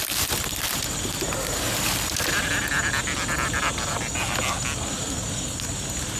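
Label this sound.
rustling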